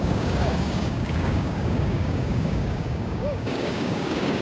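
Ocean surf breaking and washing over rocks: a loud, steady rush of waves, its low rumble dropping away about three and a half seconds in.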